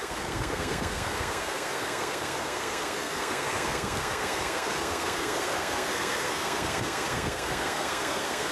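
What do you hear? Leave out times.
Steady rush of a waterfall splashing onto a rocky creek bed.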